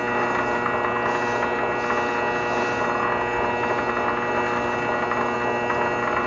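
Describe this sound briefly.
Grizzly G0768 benchtop lathe running steadily at slow speed, around 60 RPM: an even motor hum with a high, steady whine on top.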